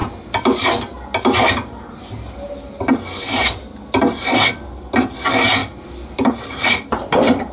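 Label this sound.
hand plane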